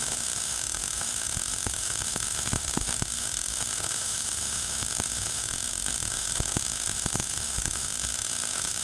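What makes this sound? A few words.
welding arc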